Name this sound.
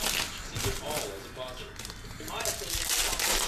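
card pack wrapper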